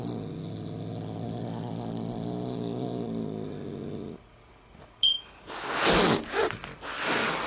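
Adult cat growling, low and steady, for about four and a half seconds, then after a short pause and a brief high squeak, hissing loudly twice: a warning to a kitten, telling it who is boss.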